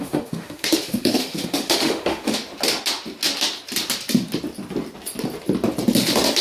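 A Doberman puppy and a small black dog playing, their claws clattering and scrabbling on a wooden floor in quick irregular clicks, with short dog whimpers mixed in.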